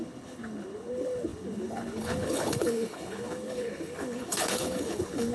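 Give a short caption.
Domestic pigeons cooing over and over, one coo overlapping the next.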